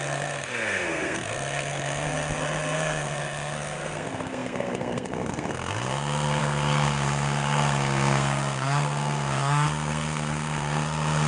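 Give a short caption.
Two-stroke gasoline chainsaw cutting through a frozen half reindeer carcass. The engine is held at high revs under load and drops toward idle and back up several times between cuts.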